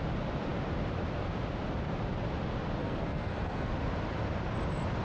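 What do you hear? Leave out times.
Steady rushing outdoor noise of wind and distant ocean surf, with a low rumble from wind on the microphone.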